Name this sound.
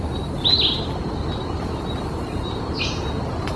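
bird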